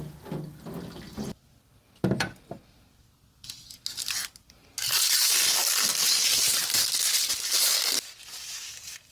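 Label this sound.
water spray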